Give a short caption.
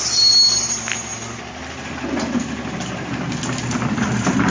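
McNeilus rear-loader garbage truck working a pickup.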